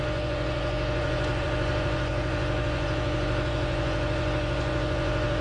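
Compact track loader's diesel engine idling steadily, an even low drone with a fast regular pulse.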